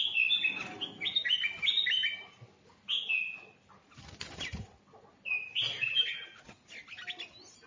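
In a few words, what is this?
bulbul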